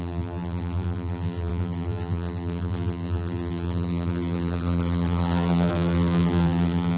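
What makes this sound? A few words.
traffic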